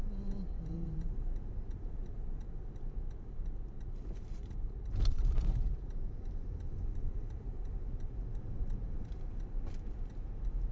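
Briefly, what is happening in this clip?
Car engine and tyre noise heard from inside the cabin while driving.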